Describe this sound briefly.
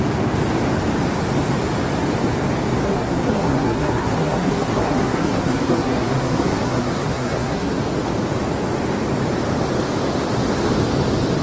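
Rough sea surf breaking and washing onto a beach in a steady, unbroken rush.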